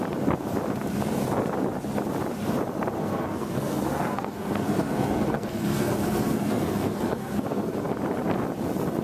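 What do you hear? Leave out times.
Small fishing boat's motor running steadily under way, with wind buffeting the microphone.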